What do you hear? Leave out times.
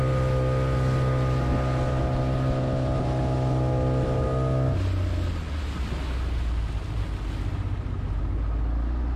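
Speedboat engine running steadily at speed, with water rushing past the hull.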